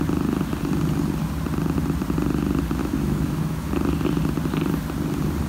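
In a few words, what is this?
cat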